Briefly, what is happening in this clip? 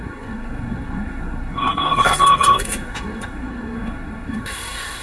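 Truck cab warning alert: a quick series of about five identical high beeps over a steady low cab hum, with a sharp knock among them, as the collision warning fires on a cyclist ahead.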